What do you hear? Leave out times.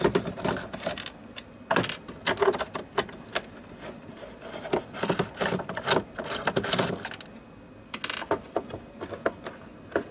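Hands-on repair work on a projector: irregular clicks, taps and short rubbing sounds of tools and plastic or metal parts being handled.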